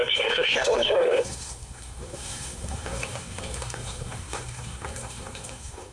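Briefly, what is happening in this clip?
Weather radio broadcast: a voice reading a weather forecast through a small radio's speaker, thin and narrow-sounding, in phrases with short pauses.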